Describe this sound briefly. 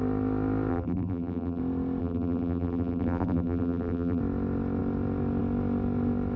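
Motorcycle engine running steadily at cruising speed.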